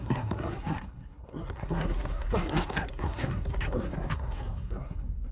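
Dog-like noises on a horror film's soundtrack, made by people who have been turned into dogs, over a steady low hum.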